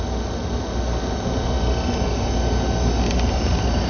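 Steady low room hum with a faint even hiss, from background machinery such as air handling.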